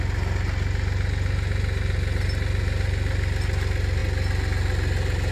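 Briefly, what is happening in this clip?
Pickup truck engine idling steadily, a low even hum.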